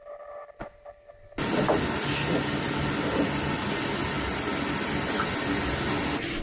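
Steady rushing hiss of kitchen activity that starts suddenly about one and a half seconds in, with a few light clinks in it, then drops to a quieter hiss near the end.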